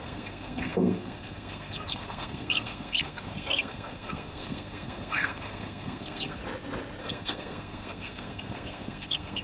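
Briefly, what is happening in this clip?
Muscovy ducklings peeping: short, high chirps scattered through.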